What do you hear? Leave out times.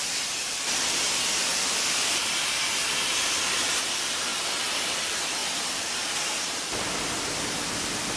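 Steady hiss and rush of steelworks machinery, changing in level and character at several cuts.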